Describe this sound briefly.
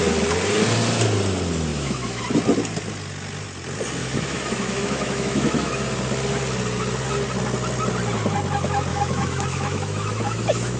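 Heavy six-wheel-drive army truck engine pulling steadily through a fast river, over the rush of water. After a sudden cut, a loaded logging truck's engine revs up and down as it works through mud, with a few sharp knocks late on.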